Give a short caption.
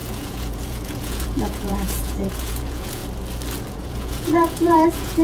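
Clear plastic gift wrap crinkling and rustling as it is gathered and tied shut with a ribbon around a fruit arrangement.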